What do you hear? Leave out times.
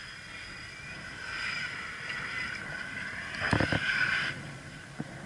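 Red Jeep Liberty race truck's engine revving hard on the dirt slalom course.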